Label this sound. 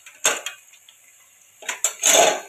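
spoon on pot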